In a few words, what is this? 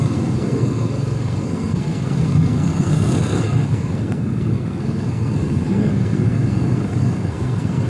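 thunder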